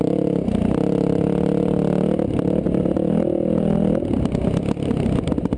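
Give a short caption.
Dirt bike engine running hard along a sandy trail, heard from on board, its note rising and falling as the throttle is worked.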